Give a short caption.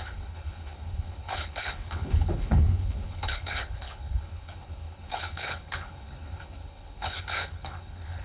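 Wood-Mizer BMS250 bandsaw blade sharpener running with a steady low motor hum.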